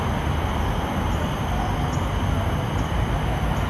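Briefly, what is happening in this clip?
Steady low outdoor background rumble, with a few faint short tones now and then.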